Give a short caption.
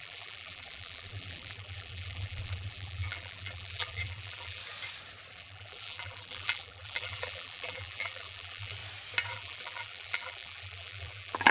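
Buffalo steak frying in a pan with a steady sizzle.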